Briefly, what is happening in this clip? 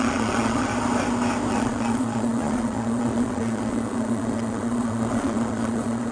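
Kart tire-cutting machine running steadily, its motor spinning a Burris 33A dirt-kart tire on the shaft with a steady hum.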